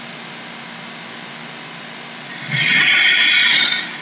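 A person taking one long, breathy sniff through the nose, about a second long near the end, smelling a jar of deep conditioner; quiet room tone before it.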